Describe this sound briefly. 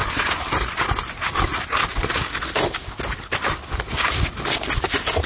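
Packed snow crunching and scraping in an irregular run of sharp strokes.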